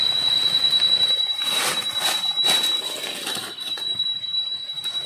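Dry leaf litter rustling and crackling as a hand picks a wild mushroom from the forest floor and feels among the leaves and twigs, with a few louder crackles about one and a half to two and a half seconds in. A thin, steady high-pitched tone runs underneath.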